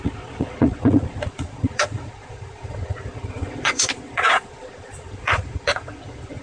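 Plastic screen bezel of a Lenovo S21e laptop being pressed onto the lid by hand, giving a handful of short, sharp plastic clicks and knocks at irregular intervals as its clips are pushed home; one clip is not seating easily.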